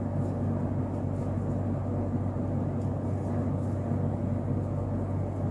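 Steady low hum under an even background hiss, with no distinct events.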